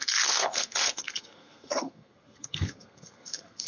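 Baseball trading cards flipped through by hand: a quick run of papery swishes and slides in the first second, then a few soft taps and clicks.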